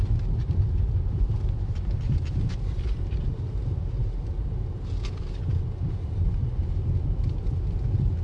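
Car road noise heard from inside the cabin: a steady low rumble of tyres rolling on a dirt road, with a few light ticks now and then.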